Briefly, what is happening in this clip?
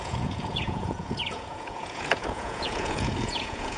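Street traffic: a motor vehicle drives past.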